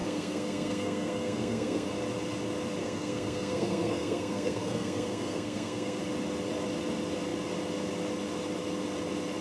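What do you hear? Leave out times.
Steady running noise inside a moving passenger train carriage, a rolling rumble and hiss.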